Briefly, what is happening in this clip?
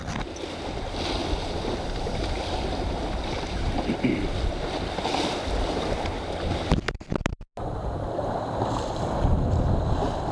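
Wind buffeting the microphone over the rush and slap of choppy water along the hull of a small wooden sailing dinghy under way in a fresh breeze.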